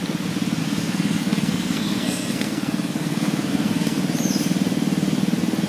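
A small engine running steadily: a continuous low drone with a rapid even pulse. A couple of faint, brief high chirps come through about two and four and a half seconds in.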